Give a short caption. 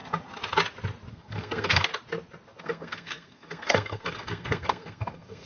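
Hard plastic parts of a Ninja blender's housing being handled and fitted together, with irregular knocks, clicks and scraping rustles.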